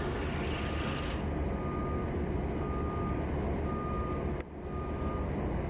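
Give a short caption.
Construction vehicle's backup alarm beeping.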